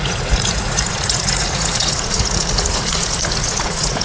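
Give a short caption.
Breaded catfish fillets deep-frying in a steel pot of hot oil: a steady sizzle flecked with small pops.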